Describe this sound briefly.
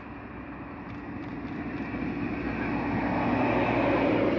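Yellow rail track-maintenance vehicle approaching along the rails, its engine and wheel noise growing steadily louder.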